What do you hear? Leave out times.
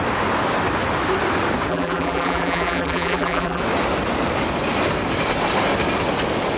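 A level-crossing bell rings.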